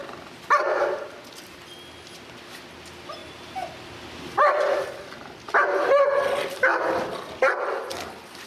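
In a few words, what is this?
dog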